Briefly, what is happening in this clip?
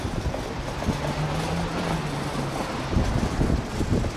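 Wind buffeting the microphone.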